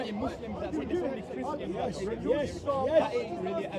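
Speech only: a voice further from the microphone is talking, with crowd chatter around it.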